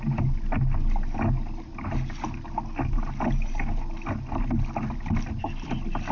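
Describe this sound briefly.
Water slapping and knocking against a kayak's hull in a long run of irregular bumps and splashes.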